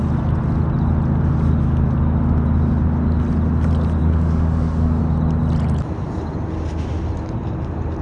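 Low, steady engine drone over a hiss of wind and water, cutting off suddenly about six seconds in.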